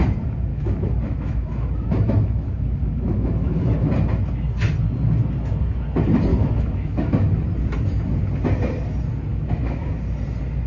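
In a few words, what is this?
train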